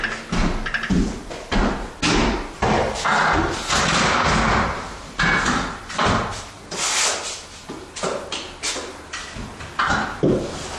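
Steel drywall trowel working joint compound off a hawk and onto the wall: an irregular run of scrapes, knocks and smears of metal on mud and board.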